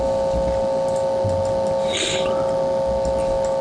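A single short breath, a quick sniff-like rush of air close to the microphone, about two seconds in, over a steady electrical hum made of several fixed tones.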